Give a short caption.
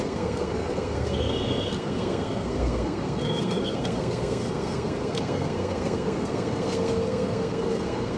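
Steady background hum and hiss, with scattered faint clicks and smacks of two people eating fried momos.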